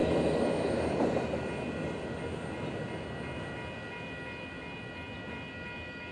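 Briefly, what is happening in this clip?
Freight train's flatcars rolling past.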